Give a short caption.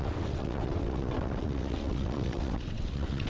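Wind buffeting the microphone of a camera carried by a cross-country skier on the move, a loud steady rumble, with irregular scrapes of skis and poles on the snow under it.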